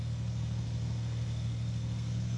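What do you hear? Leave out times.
Boom truck's diesel engine running steadily, heard from inside the crane cab.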